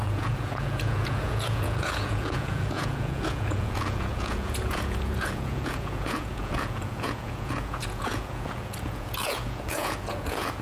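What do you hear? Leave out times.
Close-miked chewing and crunching through mouthfuls of Thai cucumber salad with chicken feet and fresh lettuce, with irregular wet, crisp clicks and crunches throughout. A steady low hum runs beneath.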